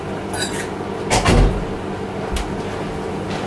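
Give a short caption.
Scattered light clinks and knocks of kitchen crockery and utensils at a counter.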